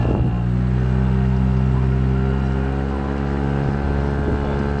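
5 hp Mercury outboard motor running at a steady speed, pushing a small boat along the river.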